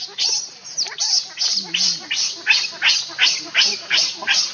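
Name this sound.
monkey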